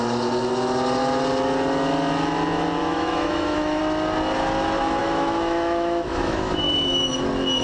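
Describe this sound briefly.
Racing BMW CSL straight-six at full race pace, its pitch climbing as it accelerates through the gears and dropping sharply several times as it brakes and shifts down.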